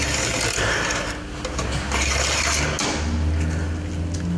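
Engine oil dipstick of a BMW 320d being drawn out of its tube and handled with a rag to check the oil level after refilling: scraping and rustling in two stretches, with a sharp click about three seconds in, over a low steady hum.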